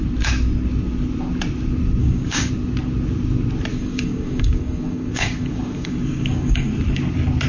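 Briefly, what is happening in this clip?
Scattered sharp clicks and taps from handling a new Shimano Sienna 1000 FE spinning reel, a few of them louder, over a low steady hum.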